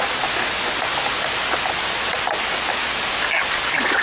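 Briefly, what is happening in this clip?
Hand tools and small metal battery-terminal bolts being handled in a plastic battery box: scattered light clicks, taps and scrapes at an uneven pace.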